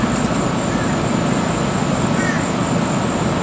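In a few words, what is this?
outdoor ambience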